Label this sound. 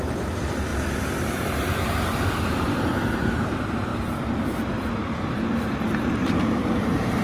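traffic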